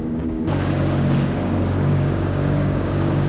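Outboard motor running steadily as a small boat travels at speed. About half a second in, a loud rush of wind and water comes in over the low engine hum.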